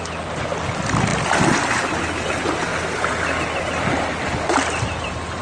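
Waterside ambience on a canal: water lapping, with faint splashing of dragon boat paddles in the distance.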